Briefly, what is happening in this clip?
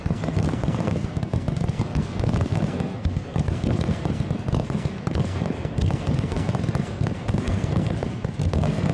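Aerial firework shells bursting in a dense, rapid barrage of overlapping bangs that barely lets up.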